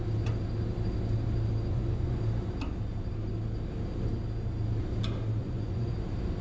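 Steady low hum in a workshop, with a few sharp metal clicks as a steel floor-frame tube and clamps are set in place on a car body.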